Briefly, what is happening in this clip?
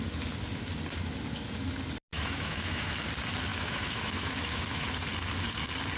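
Onion, ginger and green pepper sizzling in a nonstick frying pan while a wooden spatula stirs them.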